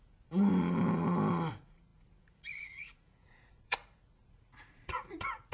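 A young man's straining groan while flexing his arm, lasting about a second. A short high-pitched sound, a sharp click and a few brief vocal sounds follow later.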